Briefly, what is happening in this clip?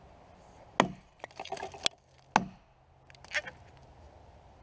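Axe chopping into a downed log.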